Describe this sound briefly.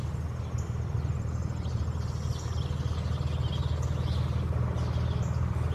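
Outdoor yard ambience: a steady low hum with faint, scattered bird chirps and a faint high insect trill.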